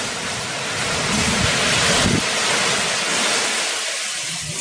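Strong, near-storm gusting wind rushing through trees and buffeting the microphone. It swells louder about halfway through.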